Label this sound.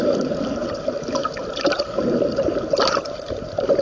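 water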